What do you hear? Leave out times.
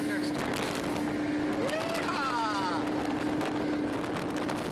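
Motorboat engine running under way, with wind on the microphone and water rushing past the hull.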